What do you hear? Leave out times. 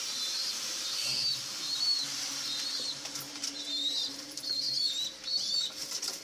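Domestic pigeons flapping their wings, in two long flurries.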